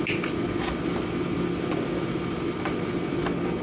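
A Philips Hue Dimmer Switch V2 button being pressed: one sharp click about a quarter second in, followed by a few faint ticks, over a low steady hum.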